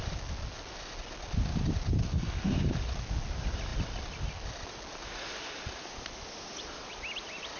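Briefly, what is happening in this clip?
Wind gusting on the microphone in open heathland.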